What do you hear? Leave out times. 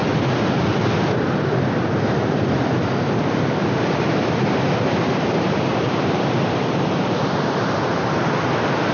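Ocean surf breaking and washing ashore: a steady, continuous rush of waves and whitewater.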